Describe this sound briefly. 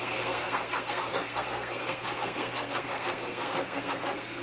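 High-velocity pet dryer blowing air steadily through its hose onto a wet poodle's coat, with a steady low hum under the air noise.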